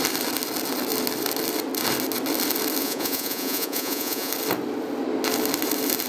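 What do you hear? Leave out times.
Stick (manual arc) welding with a 3 mm rutile electrode at 90 amps on a vertical pipe joint: the arc crackles and sizzles steadily.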